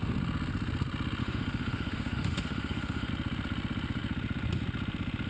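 Dirt bike engine running steadily at low revs close by, its firing pulses even throughout, with a couple of faint clicks over it.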